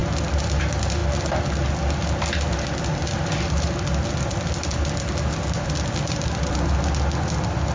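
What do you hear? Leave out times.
Rice frying in a nonstick pan over a gas flame: a steady sizzle with scattered sharp pops and clicks.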